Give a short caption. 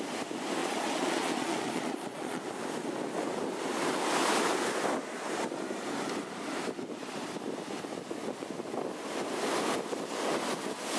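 Baltic Sea surf breaking on a sandy shore at the water's edge.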